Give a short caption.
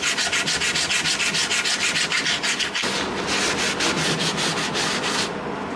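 Dremel rotary tool's motor running steadily with a small abrasive bit grinding bare wood in a carved hollow.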